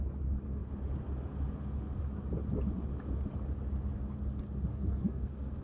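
Boat engine idling with a steady low hum, under wind rumbling on the microphone.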